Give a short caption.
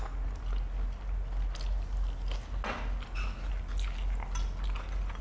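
Close-miked chewing of shredded chicken and rice.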